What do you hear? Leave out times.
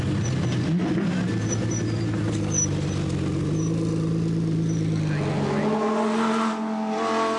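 Lamborghini Huracán EVO Spyder's 5.2-litre V10 running with a low rumble.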